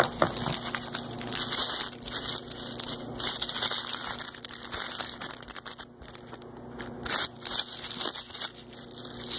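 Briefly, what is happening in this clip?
Crinkly plastic packaging of a pair of LED safety glasses being worked open by hand: irregular rustling and crinkling with sharp crackles, stopping and starting in short pauses.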